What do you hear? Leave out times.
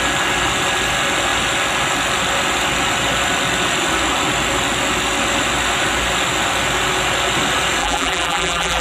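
Steady background hum and hiss that holds at an even level with no distinct events, under a faint, thin, high steady tone.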